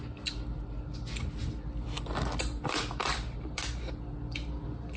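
Plastic water bottle crinkling and clicking as it is picked up and opened for a drink, with a few sharp cracks close together about three seconds in.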